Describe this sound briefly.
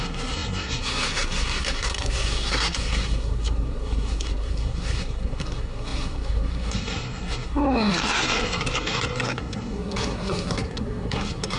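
Paper wrapping and a napkin rustling and crinkling as a sub sandwich is pulled apart and tortilla chips are handled, over a steady low hum.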